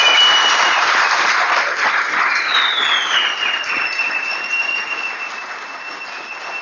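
Audience applauding, strongest at first and fading over the last few seconds. A high whistling tone slides down in pitch about two and a half seconds in and holds for several seconds.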